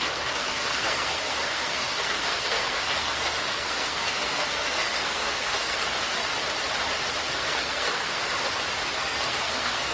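Steady rainfall from Hurricane Florence, an even hiss of rain on surfaces that holds at the same level throughout, with no thunder or other sudden sounds.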